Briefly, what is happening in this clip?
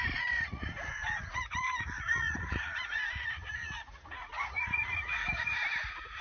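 Many roosters crowing over one another, with clucking between the crows.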